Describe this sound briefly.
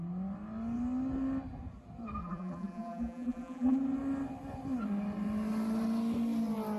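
Honda B20B two-litre four-cylinder on individual throttle bodies, revved hard in a Honda Ballade as it accelerates up to and past.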